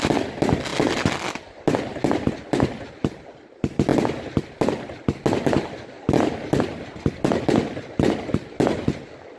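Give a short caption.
Aerial fireworks bursting overhead.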